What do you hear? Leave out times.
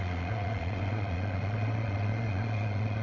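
Subway car's Toyo IGBT-VVVF inverter whining in a falling pitch as the train brakes into a station, settling into a steady low hum as the car comes to a stop.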